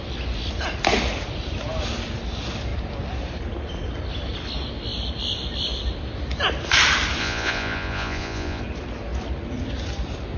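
Two pitched baseballs smacking into the catcher's leather mitt, sharp single pops about six seconds apart, the second the louder.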